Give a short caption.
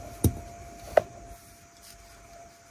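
Small plastic Lego pieces being handled and pressed together: scattered light clicks and taps at irregular intervals, with a few sharper snaps, under a faint steady hum.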